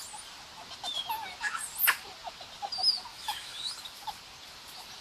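Golden snub-nosed monkeys giving scattered short chirps and squeaks, some wavering in pitch, with a single sharp click about two seconds in.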